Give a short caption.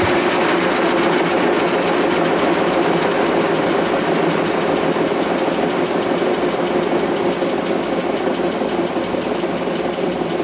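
GE GTW465 belt-drive top-load washer in its spin cycle, the basket spinning with a steady mechanical hum that slowly gets quieter.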